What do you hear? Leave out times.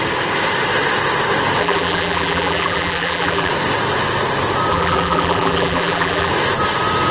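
Heavy mining machinery, a Cat 6015B hydraulic excavator working with Cat 785 haul trucks, with diesel engines running steadily and unbroken.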